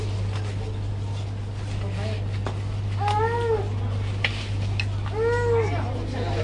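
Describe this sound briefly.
A steady low hum with a faint murmur of voices and scattered light clicks.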